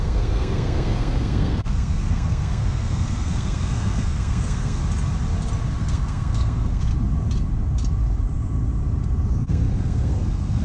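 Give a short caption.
Wind buffeting the microphone, a steady low rumble over the rush of breaking surf.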